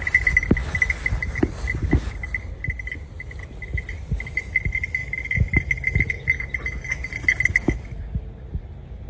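Footsteps thudding and brushing through grass as someone walks a field. Under them runs a steady, rapidly pulsing high-pitched tone that cuts off abruptly near the end.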